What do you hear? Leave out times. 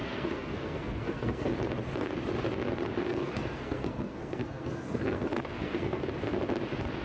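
Aerial fireworks shells bursting in a dense, continuous barrage of bangs and crackling.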